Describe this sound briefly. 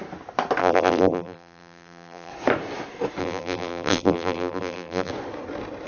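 Handling noise from a plastic-bodied laptop being turned over and set down on its foam wrapping: irregular clicks, knocks and taps of the casing, with stretches of rustling, a few sharp taps the loudest.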